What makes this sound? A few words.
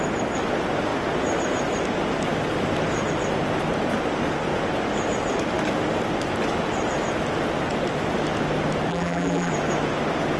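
outdoor ambience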